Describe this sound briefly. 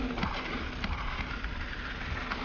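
Mountain bike riding over a loose, rocky trail: a continuous rumble of tyres on rock and dirt, with scattered sharp knocks and rattles from the bike.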